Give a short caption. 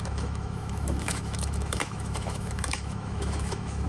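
Clear plastic berry clamshells clicking as they are handled, opened and filled with blackberries: scattered sharp clicks over a steady low rumble.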